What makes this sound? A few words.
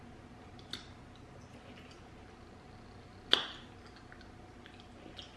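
drinking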